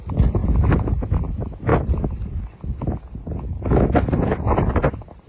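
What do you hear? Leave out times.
Storm-force wind gusting over the microphone: loud, rumbling buffeting that swells and eases from gust to gust.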